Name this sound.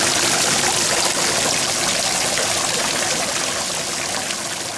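rain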